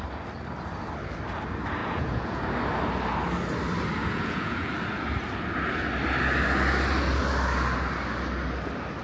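A motor vehicle passing by, its noise swelling slowly to a peak about two-thirds of the way through and then fading.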